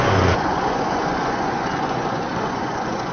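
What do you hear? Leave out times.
Wind and road noise from coasting downhill on a Brompton folding bike, slowly fading.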